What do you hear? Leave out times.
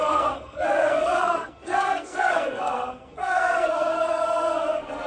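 A crowd of football supporters chanting together, loud sung phrases from many male voices with short breaks between them.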